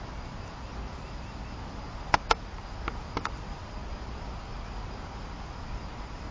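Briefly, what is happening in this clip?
A faint, steady, high-pitched trill of an insect, likely a cricket or grasshopper, over a low rumble.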